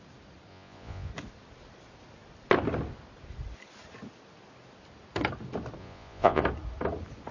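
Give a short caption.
A series of sharp, irregular knocks and clatters, sounding like hard objects striking each other.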